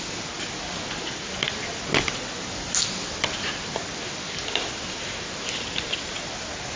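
A handful of sharp clicks and taps, irregularly spaced, the loudest ones in the first half.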